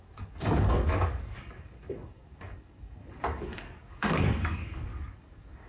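Kitchen cupboard door being opened and shut: two loud knocks, about a second in and about four seconds in, with lighter knocks and clatters between.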